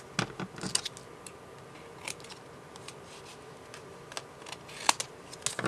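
A stiff sheet of scrapbook paper covered in glued book paper rustling and crinkling in short, irregular crackles as it is handled and turned over.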